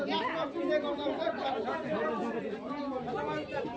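Several people talking at once, their voices overlapping in steady chatter.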